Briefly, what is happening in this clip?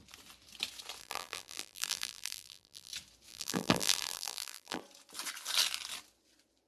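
Cling film being peeled and torn off foam meat trays, with crinkling and handling noises.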